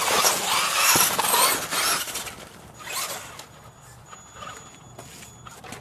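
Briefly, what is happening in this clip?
Radio-controlled car's motor whining in several bursts of throttle, its pitch rising and falling as it speeds up and slows, over wet, slushy pavement.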